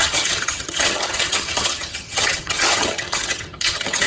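Plastic snack wrapper crinkling and crackling as it is pulled and torn open by hand, with one sharper crackle a little under three seconds in.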